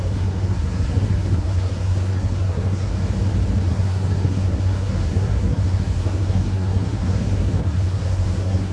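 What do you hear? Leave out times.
Open-topped car driving at speed, heard from inside: a steady low engine drone under a constant rush of wind.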